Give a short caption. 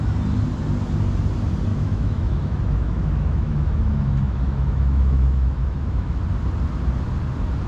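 Road traffic going past: a steady low rumble of motor vehicle engines.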